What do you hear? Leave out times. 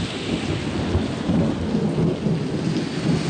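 Heavy rain falling steadily.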